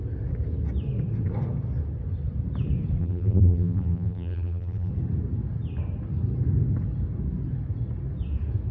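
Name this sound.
bird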